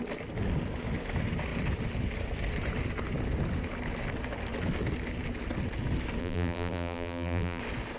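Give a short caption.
Wind buffeting the camera microphone as a mountain bike rolls fast down a loose gravel trail, tyres crunching over the stones, with many small knocks and rattles from the bike.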